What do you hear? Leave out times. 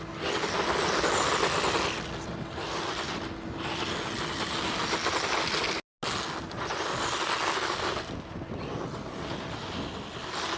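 Tamiya Hornet radio-controlled buggy driving on a gritty path: the whine of its small brushed electric motor and the hiss of its tyres on grit, swelling and fading again and again as it speeds up, slows and turns.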